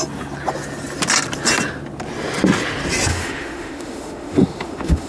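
Scattered light knocks and clatter in a small fishing boat, about five separate hits, with a brief rustle near the middle and a faint steady low hum underneath.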